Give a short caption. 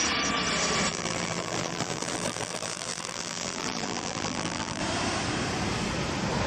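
Jet airliners on landing approach passing low overhead.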